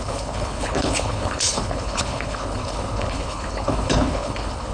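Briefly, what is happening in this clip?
Tomato and beef-stock braising sauce simmering in a heavy pot, bubbling softly, with scattered clicks and pops as metal tongs work the osso buco in the pot.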